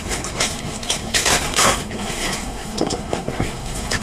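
Cardboard vinyl mailer box being handled and opened: scattered small clicks and rustles, with two loud, short scraping rustles close together about one and a half seconds in.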